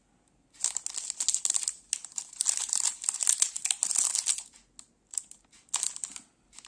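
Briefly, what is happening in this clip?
Plastic cookie wrappers crinkling as hands pick up and shuffle a pile of small packets, in irregular bursts with short pauses between them.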